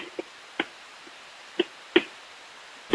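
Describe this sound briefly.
Chalk tapping on a blackboard as words are written by hand: about eight faint, irregular clicks.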